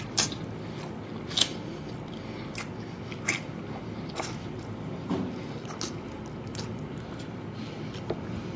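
Close-up eating sounds of a person biting and chewing a smoked pig's trotter, with sharp wet mouth clicks at irregular intervals. The loudest come about a second and one and a half seconds in.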